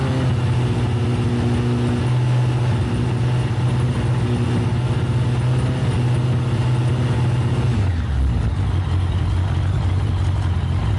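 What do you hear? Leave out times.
Suzuki Bandit 1200S air/oil-cooled inline-four idling steadily.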